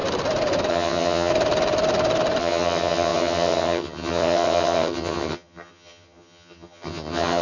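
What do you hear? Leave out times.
Electric household sewing machine stitching.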